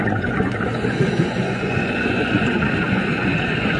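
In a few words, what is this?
underwater bubbles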